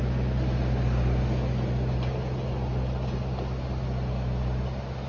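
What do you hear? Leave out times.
John Deere 450B crawler dozer running as it drives away.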